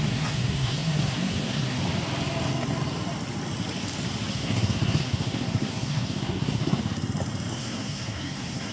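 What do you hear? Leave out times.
Steady outdoor background noise: a low rumble under a high hiss, with no distinct sound standing out.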